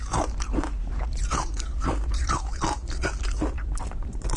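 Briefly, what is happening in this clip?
Ice chunks coated in matcha powder being bitten and chewed close to a clip-on microphone: a dense, unbroken run of crisp crunches.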